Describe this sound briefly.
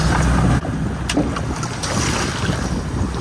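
Outdoor sea ambience with wind on the microphone.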